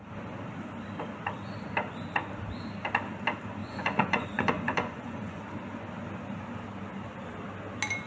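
Metal serving spoon clinking and scraping against a pot while scooping biryani, a quick irregular run of about a dozen clicks, then a single ringing clink against a glass bowl near the end.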